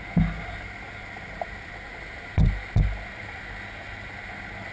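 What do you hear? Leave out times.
Muffled underwater sound of a fish pond picked up by a submerged camera: a steady hum with a few sharp knocks.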